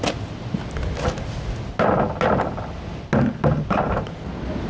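Plastic bucket being emptied into a wooden compost bin: a series of knocks and thuds of bucket against the wooden boards, the loudest about two seconds in and a quick cluster of knocks near the four-second mark.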